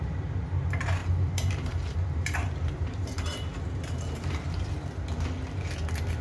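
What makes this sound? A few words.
spoon stirring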